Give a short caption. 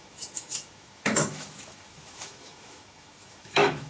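Grooming shears snipping a poodle's coat.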